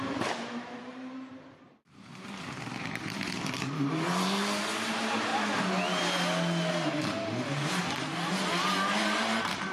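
Rally car engines on a tarmac stage: one car's engine fades as it drives off and cuts out about one and a half seconds in, then a second rally car's engine revs up hard, drops in revs briefly about two thirds of the way through and picks up again. Faint tyre squeal runs over the second car's pass.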